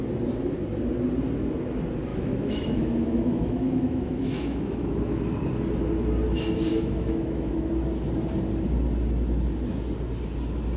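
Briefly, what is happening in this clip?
Vienna U-Bahn SGP Type U11 metro train running slowly through an underground station.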